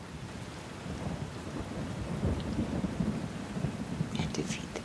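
Rain hissing steadily with rolling thunder that swells about a second in, then sharp crackles near the end and a loud crack at the very end.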